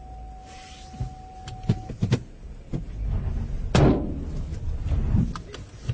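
Car sounds: a steady low rumble with a thin steady tone for about the first two seconds, a few sharp knocks, and one loud heavy thump about four seconds in.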